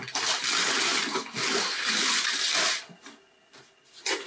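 Crumpled brown packing paper rustling and crinkling inside a shoebox as a hand digs through it, for about three seconds, then a short rustle near the end.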